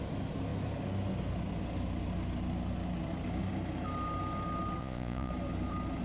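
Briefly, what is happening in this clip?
Telehandler's diesel engine running steadily as it maneuvers with a load.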